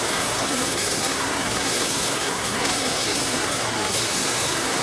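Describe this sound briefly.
Honda lawn mower's small engine running.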